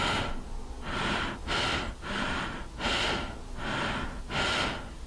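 Heavy, rapid breathing, with about ten breaths in and out coming at an even pace.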